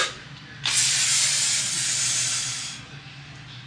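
A man taking a short breath in, then blowing out hard through pursed lips in one long hiss of about two seconds as he pulls a heavy barbell deadlift: breathing out under the strain of the lift.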